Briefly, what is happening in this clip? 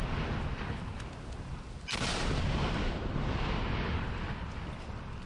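Explosive demolition charges detonating.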